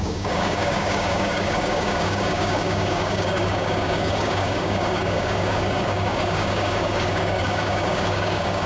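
Schaerer Coffee Soul bean-to-cup coffee machine starting up and running steadily as it makes a cappuccino, its motor and pump whirring; a click at the start, and the running sets in about half a second later.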